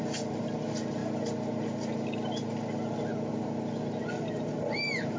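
A steady machine-like hum at constant pitch and level, with a short whistle that rises and falls about four and a half seconds in.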